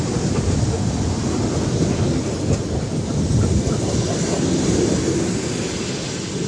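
Six-car ER9M electric multiple unit (ER9M-504) running past close by, a steady noise of its wheels on the rails that eases slightly near the end.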